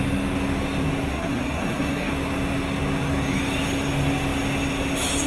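Steady drone of an industrial robot arm's milling spindle running as it shapes a wooden chair part, with a constant hum under it and a faint rising whine about three seconds in.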